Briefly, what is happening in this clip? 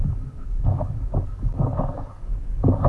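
Wind rumbling on the microphone over water lapping and splashing around a stand-up paddleboard as it is paddled on light chop, in irregular uneven surges.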